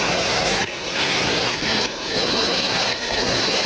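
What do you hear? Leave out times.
Model passenger train running along a layout track: the steady rolling noise of its wheels on the rails and its motor's hum.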